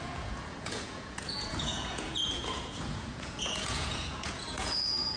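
Badminton play on an indoor court: several sharp racket-on-shuttlecock hits and footfalls, with short high-pitched squeaks of court shoes on the sports-hall floor.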